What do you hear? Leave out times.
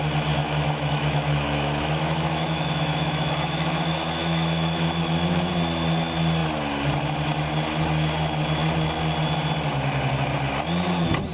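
Quadcopter's electric motors and propellers buzzing, heard close up from the camera on the craft, with a steady high whine above the drone. The pitch sags and rises again several times.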